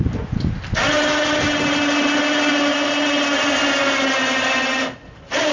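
Electric hoist motor running with a steady hum for about four seconds and stopping. It is then run once more briefly and drops in pitch as it winds down.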